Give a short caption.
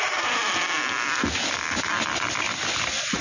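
Insects droning on a steady high note.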